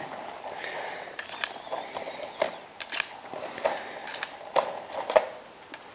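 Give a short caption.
Metallic clicks and clinks of 9 mm Luger cartridges being taken from the box and pushed one after another into the cylinder of a Korth Sky Marshal revolver.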